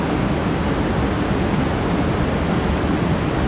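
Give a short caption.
A swift, rain-fed rocky river rushing steadily over stones.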